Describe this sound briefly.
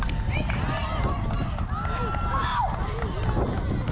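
Scattered voices of spectators and players talking and calling out around the ball field, over a steady low rumble of wind on the microphone.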